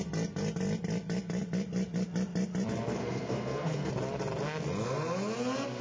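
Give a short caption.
Two drag racing cars' engines: a fast, even popping while held on the line.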